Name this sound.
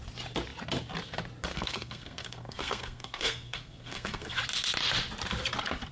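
plastic wrap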